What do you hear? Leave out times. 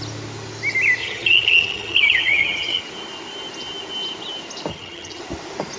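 A songbird calling in short chirping phrases, several clusters with one held note, over faint outdoor ambience. Before the calls start, the last guitar chord rings out and fades.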